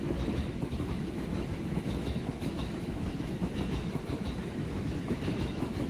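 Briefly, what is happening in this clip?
JR East E217-series electric train pulling out along the platform and gathering speed.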